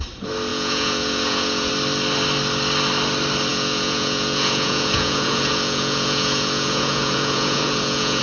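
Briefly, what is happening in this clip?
Electric pressure washer running, its pump motor humming under the hiss of the high-pressure water jet on a boat deck.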